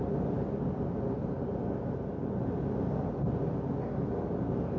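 A muffled thump through the ceiling from the apartment above, about three seconds in, like a heavy footstep, over a steady low hum.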